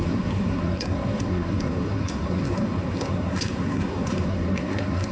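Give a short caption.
Hand rubbing spice powder and lemon juice into raw fish pieces on a plate: soft wet squishing with scattered small clicks and taps, over a steady low hum.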